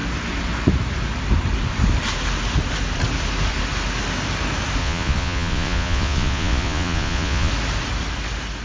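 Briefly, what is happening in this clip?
Wind on the microphone: a steady rushing noise with a deep rumble.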